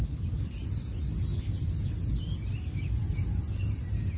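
Insects chirping in a steady, evenly pulsing high chorus, with a few faint bird chirps and a low rumble underneath.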